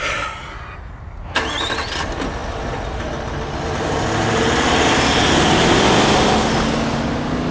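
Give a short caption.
A Range Rover SUV driving off and passing by: engine and tyre noise start suddenly, build to a peak and fade, the engine note dropping in pitch as it goes past.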